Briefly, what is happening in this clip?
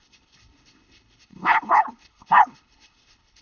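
Small Maltese dog barking during play: three quick barks.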